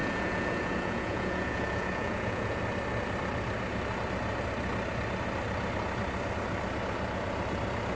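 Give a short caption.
SAME Dorado 90.4 tractor's diesel engine running steadily while it drives the Kastle forestry crane's hydraulics, with a steady whine over the engine note.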